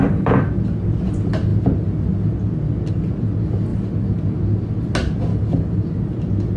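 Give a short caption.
Spatula knocking and scraping against a mixing bowl as a salad is tossed.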